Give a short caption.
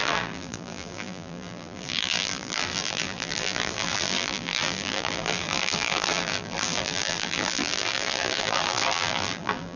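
Paper warranty leaflet rustling and crinkling as it is handled, in two long stretches of irregular bursts with a short pause between them.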